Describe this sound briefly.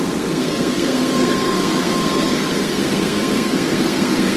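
Bounce-house blower feeding a ribbon burner forge, running steadily with a constant whine.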